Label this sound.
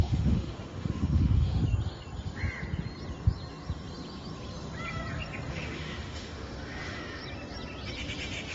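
bird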